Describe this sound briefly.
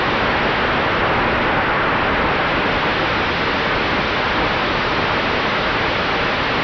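Steady, loud rush of wind and propeller noise on the microphone of a camera riding on an electric RC warbird in flight, an E-flite F4U Corsair 1.2 with a brushless motor, with a faint steady tone underneath.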